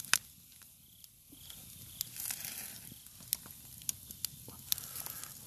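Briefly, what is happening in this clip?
Open fire of flames and embers crackling under skewers of shashlik.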